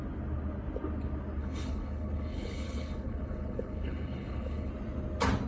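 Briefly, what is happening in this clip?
Electrical switchgear and inverter.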